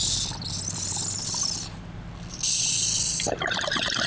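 A hit from a glass water pipe. There is a hissing draw of air, a short pause, then another draw, and near the end the water starts to bubble and gurgle with crackly clicks.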